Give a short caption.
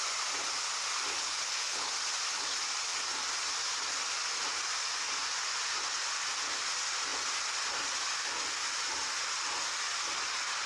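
Wood-fired Finnish Hv3 steam locomotive under way, with a steady loud hiss of steam over a fast, even beat of exhaust and running gear.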